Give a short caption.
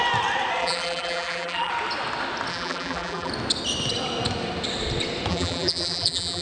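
Basketball game sounds on a hardwood gym court: the ball bouncing as it is dribbled, many short sharp knocks, with sneakers squeaking on the floor and players' voices calling out.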